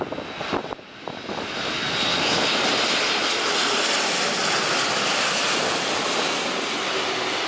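Jet engines of a four-engine Boeing 747-8 airliner passing low overhead on approach, gear down. After a couple of sharp knocks about a second in, the loud, steady jet noise swells over the next second and then holds.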